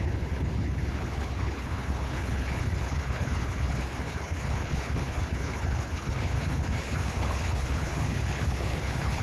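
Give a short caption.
Steady splashing of a fountain's rows of small water jets spraying up and falling back into a shallow tiled pool, with a low rumble underneath.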